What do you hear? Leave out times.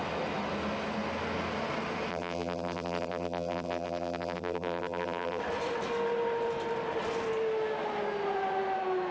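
Iveco EuroRider city bus under way, heard from inside: steady engine and road noise with a whine that glides with road speed.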